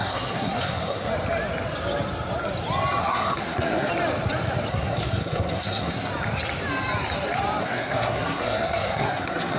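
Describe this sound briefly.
Basketball being dribbled and bouncing on a hardwood gym floor during play, with sneakers squeaking and a steady babble of players' and spectators' voices.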